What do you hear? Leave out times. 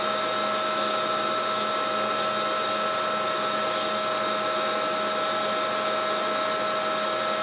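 Hydraulic winch test stand running: a steady mechanical whine from the hydraulic pump and winch motor, with a high-pitched tone that holds level and does not change.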